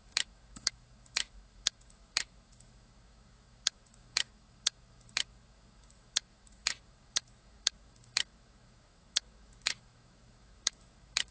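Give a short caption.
Computer mouse button clicking.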